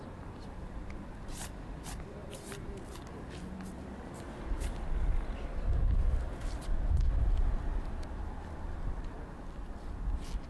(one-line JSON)
{"title": "Santa Barbara, Lviv, Lvivska oblast, Ukraine - Cars and people on Sunday morning during covid lockdown", "date": "2020-04-12 09:10:00", "description": "This is a week before Easter in the eastern church, and the Easter in the western church. There are some people walking around in masks, cars passing by. Light wind.\nRecorded using ZOOM H1 with a self-made \"dead cat\".", "latitude": "49.78", "longitude": "24.06", "altitude": "338", "timezone": "Europe/Kiev"}